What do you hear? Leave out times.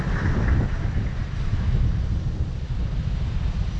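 City traffic heard from a moving bicycle: a steady low rumble with a motor vehicle's engine passing close by.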